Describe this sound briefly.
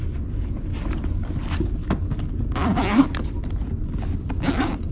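Tools clicking and rattling as they go into a Veto Pro Pac tool bag.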